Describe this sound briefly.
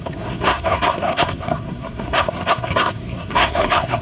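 Knife chopping on a cutting board.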